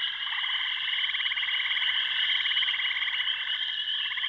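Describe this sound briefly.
Frog chorus: a steady high trilling throughout.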